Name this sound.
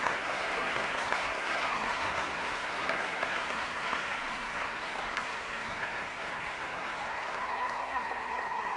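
audience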